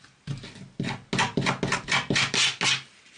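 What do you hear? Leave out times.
Rubber-gloved hands rubbing and scraping fur off a wet rabbit skin on a table.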